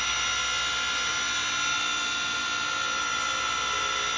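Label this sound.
lathe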